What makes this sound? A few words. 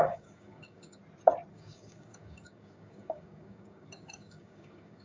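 dough kneading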